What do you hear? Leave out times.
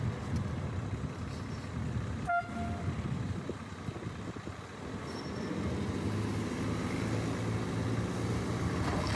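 Heavy diesel engine of earthmoving machinery running steadily at an even pitch.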